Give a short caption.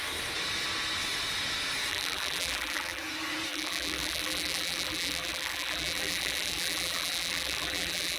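Electric sugarcane-peeling machine running steadily, a constant whirring with a high, even whine, as a sugarcane stalk is fed through its scraper.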